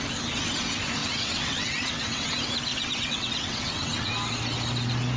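A large flock of birds massed on power lines, calling all at once: a loud, dense chatter of squeaks, whistles and rattles. A steady low hum of a vehicle engine comes in about three and a half seconds in.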